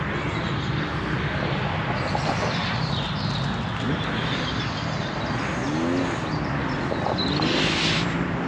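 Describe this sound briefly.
Outdoor background at a lakeside: a steady low rumble, with a few short bird chirps and occasional light knocks of tackle being handled.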